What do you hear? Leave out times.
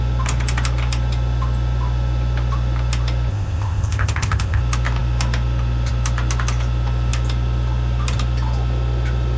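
Keystrokes on a computer keyboard in scattered bursts of clicks, with pauses between them, over the computer's steady low hum.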